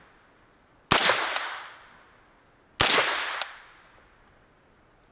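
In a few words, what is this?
suppressed gunshot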